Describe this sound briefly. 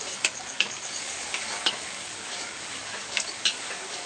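A ladle clinking and scraping against a wok and a stainless steel bowl as soup is ladled out, over a light simmering hiss.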